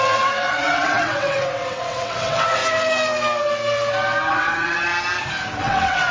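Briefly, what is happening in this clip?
Ferrari F2004 Formula One car's 3.0-litre V10 running at high revs on track. Its pitch climbs and falls again and again as it accelerates and brakes.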